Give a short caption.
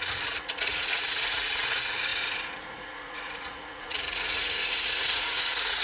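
Roughing gouge cutting a spinning maple handle on a wood lathe.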